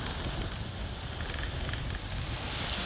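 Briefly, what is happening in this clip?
Vehicle driving through heavy rain on a waterlogged road.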